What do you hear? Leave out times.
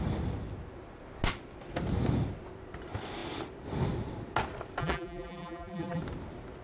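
Gloved hands handling a Lenovo IdeaPad C340 laptop and its bottom cover.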